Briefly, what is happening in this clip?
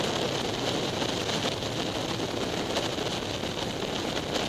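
Steady wind noise rushing over the microphone of a motorcycle-mounted camera at highway speed, with the motorcycle's engine droning underneath.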